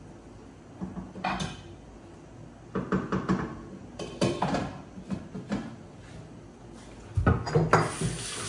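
Kitchen clatter: several short clinks and knocks of a utensil and lid against a steel cooking pot, a louder knock near the end, then a faucet starts running into a stainless steel sink.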